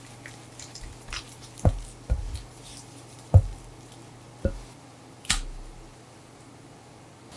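A silicone spatula mixing softened cream cheese in a glass bowl: soft squishing with about five separate dull knocks of the spatula against the bowl.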